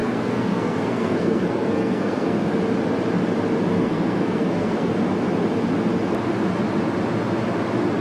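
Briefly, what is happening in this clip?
A steady, loud drone with several held low tones, unbroken throughout.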